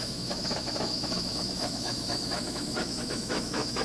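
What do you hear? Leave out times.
Small handheld torch hissing steadily with many small crackles as its flame is passed over wet acrylic paint to pop air bubbles.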